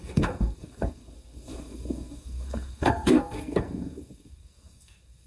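Coffee grounds being tipped from a tub into a stainless steel washing machine barrel: a run of soft knocks and rustles, then a louder knock that rings briefly about three seconds in.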